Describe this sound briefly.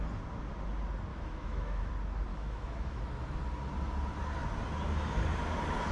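Street traffic noise.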